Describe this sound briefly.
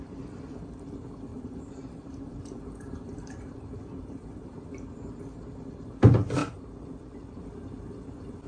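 Milk poured cup by cup into a pan of sautéed grated carrots, with about half a dozen short knocks and splashes of the measuring cup against the pan, over a steady low hum.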